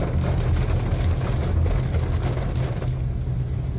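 Heavy rain drumming on a Honda Civic sedan, heard from inside the cabin over the steady low rumble of the engine and tyres on the wet road. The rain's hiss thins out for the last second or so.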